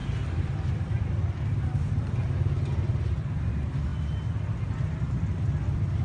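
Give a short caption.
Street ambience.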